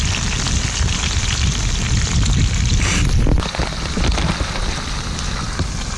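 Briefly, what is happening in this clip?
Thick ground-beef burger patties sizzling in a pan over a campfire: an even, crackling hiss of frying, with a low rumble underneath.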